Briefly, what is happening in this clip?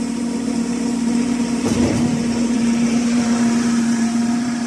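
Trailer-mounted concrete pump running.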